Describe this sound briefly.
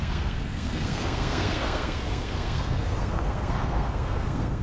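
Wind rushing over a moving camera's microphone while skiing downhill: a steady low rumble, with swells of hiss as the skis carve and scrape over packed snow.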